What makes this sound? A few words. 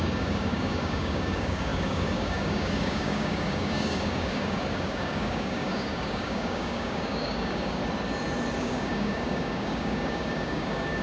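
train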